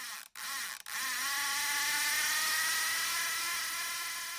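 A loud, steady mechanical whine with several pitches stacked together, cut off twice briefly in the first second and then held, easing off slightly near the end.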